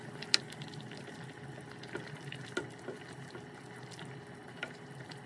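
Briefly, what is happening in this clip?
Pot of sinigang soup simmering on the stove, a steady bubbling.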